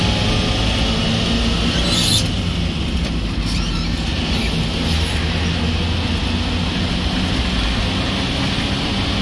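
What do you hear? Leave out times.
Steady road and engine noise from inside a moving car.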